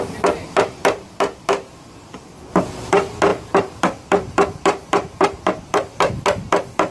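Paintless dent repair tap-down: a hammer striking a tap-down punch held on a 2014 Subaru XV Crosstrek's decklid, about three taps a second, each with a short ring. The taps pause for about a second about one and a half seconds in, then run on evenly. They are knocking down a ridge through the middle of the dent.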